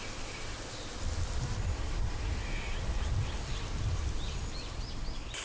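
Outdoor rural ambience: a steady low rumble with a few faint, short high chirps.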